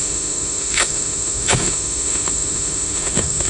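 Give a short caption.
About five quick, scraping strikes of a ferrocerium rod on a leather survival necklace, struck with a scraper to throw sparks onto fire-starting tinder. A steady, high insect drone runs underneath.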